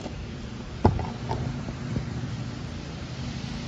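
Small metal finds being handled in a metal mint tin: one sharp tap about a second in and a few lighter clicks, over a steady low hum.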